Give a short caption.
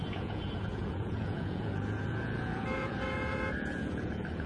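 Road traffic: a steady rumble of vehicles.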